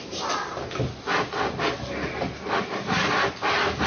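Wooden spoon stirring a stiff cornflour-and-PVA-glue slime mixture in a glass bowl: faint, irregular scraping strokes, a few a little louder in the second half.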